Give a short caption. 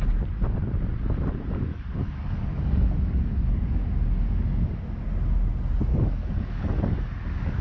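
Car being driven at road speed, heard from the driver's seat: a steady low rumble of engine, tyres and wind.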